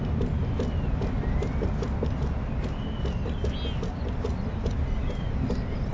Crewe St, Seahouses, UK - starlings on the harbour light ...
starlings on the harbour light ... dpa 4060s clipped to bag to zoom h5 ... bird calls from ... herring gull ... lesser black-backed gull ... all sorts of background noises ... boats leaving harbour ... flag lanyard bouncing off flagpole ... divers preparing equipment ...
13 November 2021